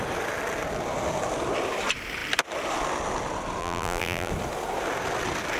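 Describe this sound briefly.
Skateboard wheels rolling over asphalt and pavement in a steady rumble.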